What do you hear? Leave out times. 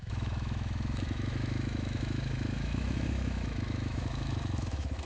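250 cc enduro dirt bike engine running under throttle on a forest trail, heard close up from the bike itself.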